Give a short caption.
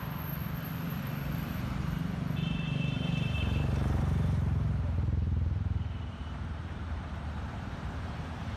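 Steady road traffic on a wide city road, the engine and tyre noise of cars, motorcycles and auto-rickshaws passing.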